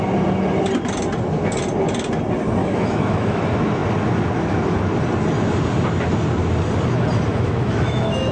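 Vintage street tram with nose-suspended traction motors running along street track: steady motor and wheel-on-rail noise. A few sharp clicks come between a half and two and a half seconds in.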